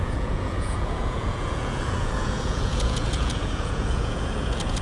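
Steady road traffic on a busy city avenue, cars driving past with a continuous low rumble. Short runs of quick clicks come about three seconds in and again near the end.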